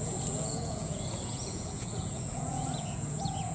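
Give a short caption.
Outdoor ambience: a steady high-pitched insect drone, with faint scattered bird chirps over a low rumble.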